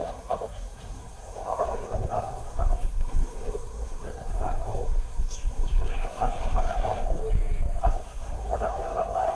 Tambon Hang Dong, Amphoe Hot, Chang Wat Chiang Mai, Thailand - Fahrender Händler Chom Thong bei Puh Anna
A pedler driving by in some distance from Puh Annas guesthouse, resonating nicely in the natural sounds of the surrounding.